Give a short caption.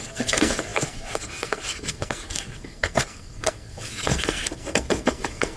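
Coturnix quail pecking quickly at grain weevils and grain in a plastic feed tray: a fast, irregular run of beak taps on the plastic.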